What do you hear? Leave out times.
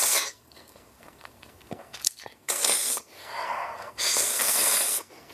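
A person slurping spicy instant ramyeon noodles.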